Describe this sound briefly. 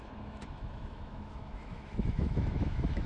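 Wind rumbling on the microphone in gusts, with scattered small clicks of handling the rod and reel.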